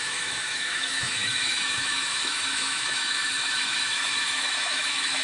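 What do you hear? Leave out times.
Mains water hissing through a toilet cistern's float-operated ball valve as the cistern fills after the supply is switched back on, a steady hiss that starts suddenly.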